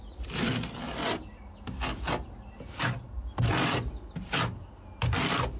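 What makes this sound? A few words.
drill, trowel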